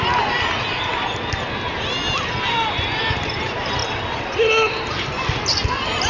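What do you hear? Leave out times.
Indoor volleyball play: the ball is struck during a rally over a steady hubbub of spectators' and players' voices.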